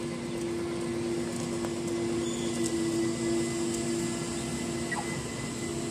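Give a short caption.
Street traffic noise.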